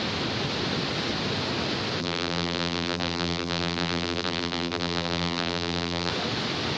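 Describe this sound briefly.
Niagara Falls pouring: a loud, steady rush of falling water that never changes.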